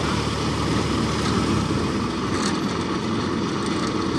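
Rice combine harvester engine running steadily: an even, unchanging mechanical rumble.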